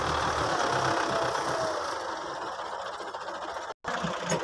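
Belarus tractor's four-cylinder diesel engine running hard under load, its rear wheels churning loose dirt. The engine clatters steadily, easing off slightly partway through.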